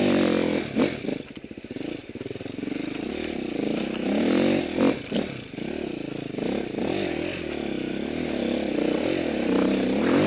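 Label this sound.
motorcycle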